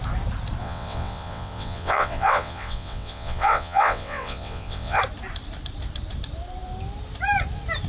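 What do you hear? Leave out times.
Samoyed barking in groups of two or three, about eight sharp barks in all.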